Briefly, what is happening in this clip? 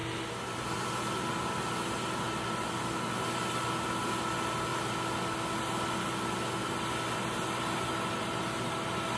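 Engine of a large mobile boat hoist (travel lift) running steadily while it carries a shrimp boat, a low drone with a held whine above it.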